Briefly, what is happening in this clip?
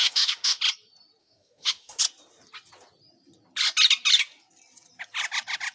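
Mynas calling in a series of short bursts with quiet gaps between.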